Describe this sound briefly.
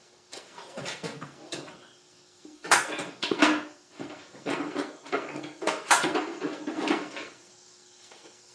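A rubber mallet strikes repeatedly at a motorcycle rear brake disc to knock it loose from the wheel hub, in clusters of blows.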